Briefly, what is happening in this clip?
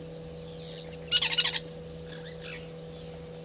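Birds calling in a handful of short bursts.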